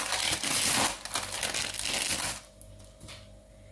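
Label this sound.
plastic wrapper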